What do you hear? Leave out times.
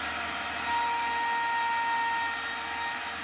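Benchtop router table's router running at full speed with a 3/16-inch corner-round bit, rounding over the edges of a small MDF block.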